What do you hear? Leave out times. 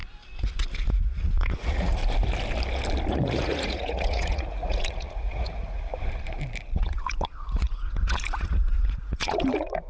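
Pool water gurgling and sloshing around a submerged action camera, muffled as heard underwater, with bubbling and the rush of swimmers' strokes swelling and fading.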